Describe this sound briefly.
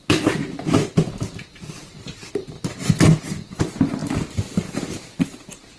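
A cardboard shipping box being handled and cut open: irregular thumps and scrapes of the cardboard.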